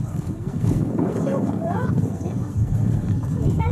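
Indistinct voices of people talking, over a steady low outdoor rumble.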